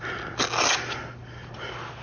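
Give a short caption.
A boxer's hard breathing while he catches his breath between rounds.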